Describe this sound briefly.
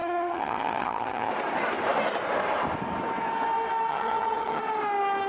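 Indian Railways locomotive horns over the rushing, clattering noise of trains running at speed.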